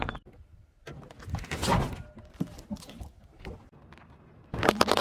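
A car tyre crushing a pile of pastel candy tablets, a crackly crunching that comes again about a second in and thins out to scattered clicks. Near the end a dense run of clicks and cracks starts as the tyre rolls onto a pile of red marbles.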